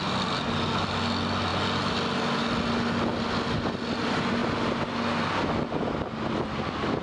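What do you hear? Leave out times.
John Deere 9300 four-wheel-drive tractor's diesel engine running steadily as the tractor drives around, its pitch shifting a few times.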